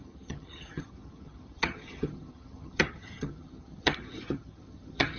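A knife blade tapping down on a marble countertop as it cuts through a log of cookie dough: faint sharp clicks, about ten of them, coming in pairs roughly a second apart.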